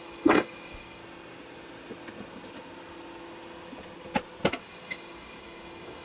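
One loud, sharp clack a little under half a second in, then a few light metallic clicks around the middle as the tension assembly is handled and pushed back onto the head of a Consew 226 industrial sewing machine.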